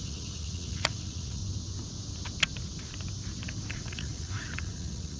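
Steady high-pitched drone of summer insects, with two sharp clicks, about a second and a half and two and a half seconds in, and a few faint ticks after them.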